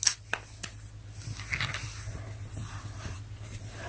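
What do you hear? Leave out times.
A plastic supplement bottle handled up close, with tearing and crackling.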